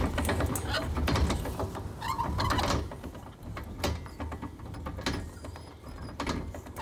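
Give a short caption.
Hand-cranked roof lift of a Forest River Flagstaff pop-up camper being wound to lower the roof: a low mechanical rumble with clicks from the crank and winch.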